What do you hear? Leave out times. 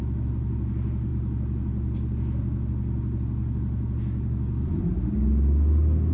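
Orion VII city bus engine heard from aboard the bus, running at a steady low note.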